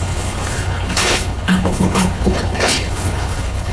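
A few short knocks and rustles of hands handling a clay puppet and things on a work desk, clustered in the middle, over a steady low hum.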